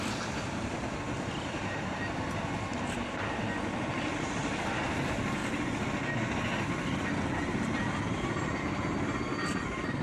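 Vintage Wengernalpbahn electric rack train with its red rotary-snowplough unit running past on the rack line, a steady mechanical running noise.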